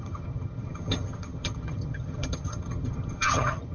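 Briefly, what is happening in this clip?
Crunchy multigrain chips (Sun Chips) being bitten and chewed with the mouth open: a series of short, crisp crunches.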